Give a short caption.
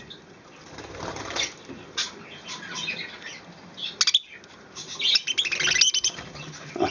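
Pet budgerigars fluttering their wings in a cage as they hop on and off a hand, with short chirps now and then.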